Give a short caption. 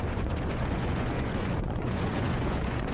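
Loud, steady wind buffeting the microphone from travelling at speed along an open road, a dense low rumble with no break.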